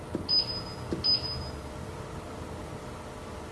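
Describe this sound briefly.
Touchscreen control panel beeping as keys are pressed.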